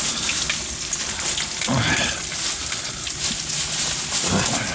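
Pieces of pike, the head and tail, frying in oil in a pan on a camp stove: a steady sizzle with small pops and crackles.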